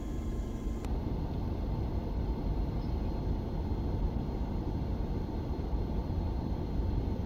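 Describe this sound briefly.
Wind buffeting the microphone outdoors.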